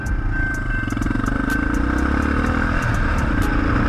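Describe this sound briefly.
Yamaha XT600's single-cylinder engine running as the motorcycle is ridden along a road, with heavy wind noise rushing over the helmet-mounted microphone.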